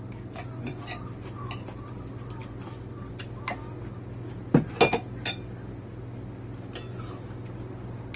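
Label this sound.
cutlery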